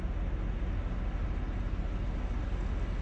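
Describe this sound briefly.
Steady hum of road traffic.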